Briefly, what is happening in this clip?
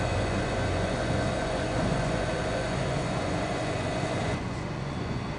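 Bengaluru Namma Metro train running through an underground station: a steady rumble under several high whining tones.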